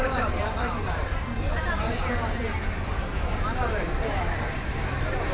Yimin Festivtal, Fair, Binaural recordings, Sony PCM D50 + Soundman OKM II
Zhongzheng District, Taipei City, Taiwan